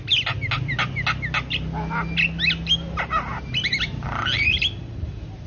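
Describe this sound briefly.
Javan myna (jalak kebo) calling.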